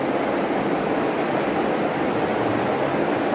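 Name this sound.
background noise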